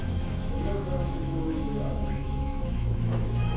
Tallinn Kopli station bar
coffee break in bar at kopli station.
Tallinn, Estonia